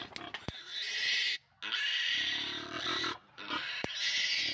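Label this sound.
piglet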